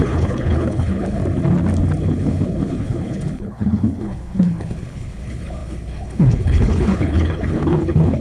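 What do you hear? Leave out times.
Underwater sound of a scuba diver breathing through a regulator.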